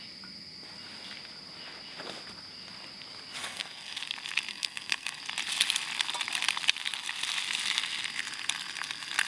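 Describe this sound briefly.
Two eggs frying in a small skillet on a canister gas stove.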